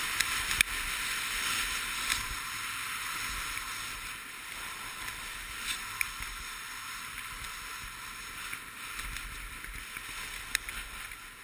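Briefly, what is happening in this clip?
Steady hiss and scrape of sliding fast down a groomed snow piste, mixed with wind rushing over the microphone, with a few short clicks and knocks from the snow surface.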